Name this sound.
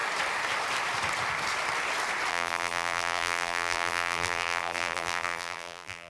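audience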